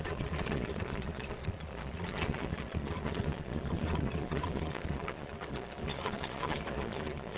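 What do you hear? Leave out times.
An engine running steadily with a low rumble and a constant drone, with scattered clicks and rattles over it.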